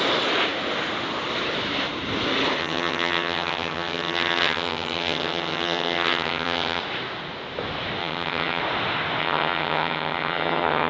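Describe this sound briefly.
Boeing 737 MAX 8-200's CFM LEAP-1B jet engines as the airliner passes low on final approach and lands.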